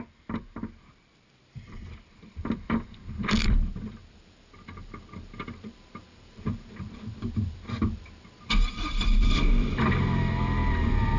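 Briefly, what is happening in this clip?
A few scattered knocks and one sharp thump.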